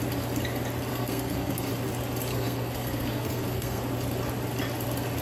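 Steady kitchen background noise: an even rush over a constant low hum, with a couple of faint clicks.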